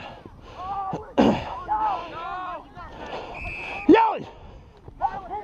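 Men's voices calling and shouting across a football field, with no clear words. The loudest call rises in pitch about three and a half seconds in, just after a brief steady high tone, and there is a short rush of noise about a second in.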